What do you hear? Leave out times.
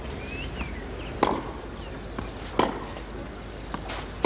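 Tennis rally.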